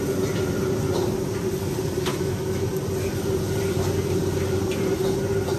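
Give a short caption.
Steady rushing noise of a gas wok burner under a wok of frying noodles, with a few sharp clinks and scrapes of a metal spatula against the wok.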